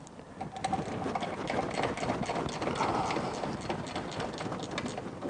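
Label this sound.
ratchet wrench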